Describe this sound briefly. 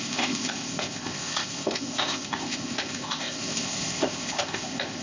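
A metal spatula scraping and clanking against a large metal wok while egg noodles and vegetables are stir-fried, with quick, irregular clanks over a steady sizzle. A steady low hum runs underneath.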